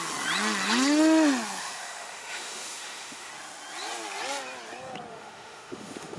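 Radio-controlled Cessna 170 model plane's motor and propeller, rising in pitch and falling away about half a second in as it throttles up and flies past. A second, fainter rise and fall comes about three and a half seconds in.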